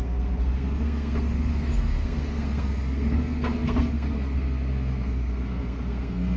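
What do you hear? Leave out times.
JCB JS205 LC tracked excavator's diesel engine running under load, heard from inside the cab as it digs and swings soil into a tipper truck.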